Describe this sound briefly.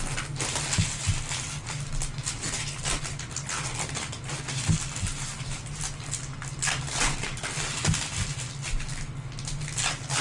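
Trading-card boxes and packs being handled and opened: irregular crinkling and rustling of wrappers with many light taps and clicks, over a steady low hum.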